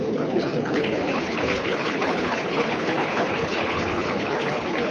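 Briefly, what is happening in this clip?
Chatter of a large crowd of students, many voices talking at once into a steady hubbub with no single voice standing out.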